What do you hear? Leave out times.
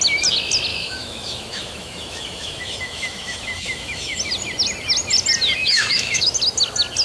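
A bird singing outdoors.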